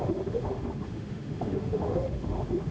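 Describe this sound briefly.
Low rumbling with faint wavering tones.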